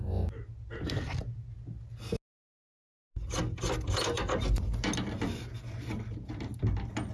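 Irregular clicking and metallic rattling from hands working a brass thermostatic expansion valve and its copper line fittings. The sound cuts out completely for about a second near the middle, then resumes, busier.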